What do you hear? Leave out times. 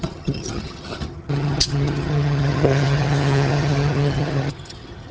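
Metal tongs clinking and scraping against a rusted steel barrel wood stove as the fire is tended.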